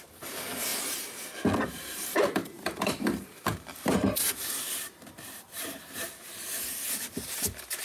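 Gloved hand rubbing along a wooden axe handle, oiling it, with several sharp knocks as the axe is handled on the workbench.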